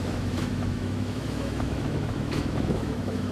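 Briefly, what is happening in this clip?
Toyota Land Cruiser 4WD engines running at low speed as the vehicles crawl through a flooded mud rut.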